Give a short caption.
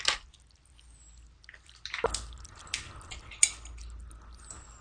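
Wire balloon whisk beating butter and powdered sugar in a glass bowl.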